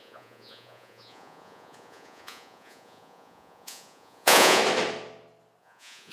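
Hydrogen gas made from water by electrolysis being ignited in a test: a single sudden loud bang that dies away over about a second, after two faint clicks. Birds chirp during the first second or so.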